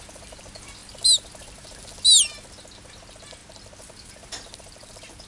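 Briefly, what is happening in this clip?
Hand-reared red canary chick giving short, high cheeps that fall in pitch, singly or two or three close together, while being fed from a syringe: food-begging calls.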